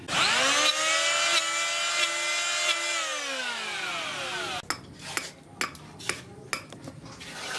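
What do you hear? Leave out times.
Electric hand planer winding down.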